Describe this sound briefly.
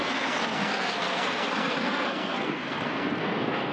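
Loud, continuous jet engine noise from the Blue Angels' F/A-18 Hornets flying over in formation and peeling off.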